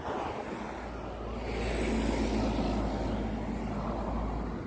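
Road traffic passing close by on a highway, a car going past with engine and tyre noise that swells to its loudest about two seconds in and eases off near the end.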